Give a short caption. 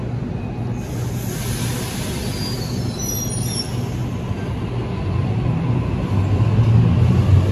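Sydney Trains double-deck electric train at an underground platform, humming steadily.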